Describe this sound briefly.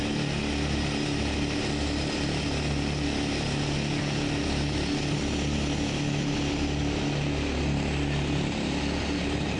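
Several pneumatic jack hammer rock drills running at once, a continuous hammering racket, as blast holes about 3 m deep are drilled into a tunnel face. A steady low hum runs underneath.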